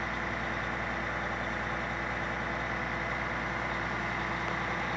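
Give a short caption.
A DAF truck's diesel engine runs steadily to power the Fassi F480 crane as its boom moves, with a steady high whine over the engine note.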